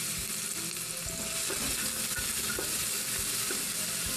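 Minced garlic sizzling steadily in hot olive oil in an aluminium pressure cooker as it is stirred, with a few light clicks scattered through the sizzle.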